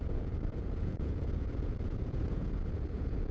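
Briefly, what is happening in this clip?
2017 Harley-Davidson Road Glide Special's Milwaukee-Eight 107 V-twin running steadily at highway cruising speed, heard from the rider's seat with wind and road noise.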